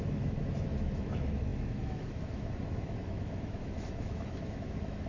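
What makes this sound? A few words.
bus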